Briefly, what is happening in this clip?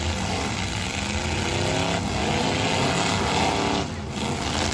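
Many pickup truck engines revving and running at once, their pitches rising and falling over one another, as the derby trucks drive and ram in the pit.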